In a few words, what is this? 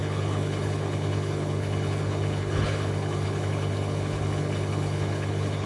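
hum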